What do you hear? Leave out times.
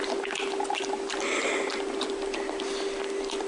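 A shih tzu chewing and crunching on a small piece of corn, with irregular sharp crunches and clicks of teeth.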